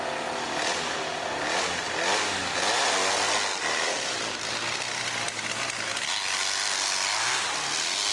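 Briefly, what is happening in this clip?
Competition hillclimb motorcycle engine running hard as the bike climbs a steep dirt hill, its pitch rising and falling again and again as the throttle is worked.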